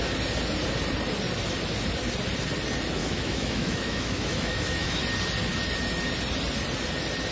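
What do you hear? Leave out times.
Military helicopter running on the ground with its rotor turning, a steady engine and rotor noise.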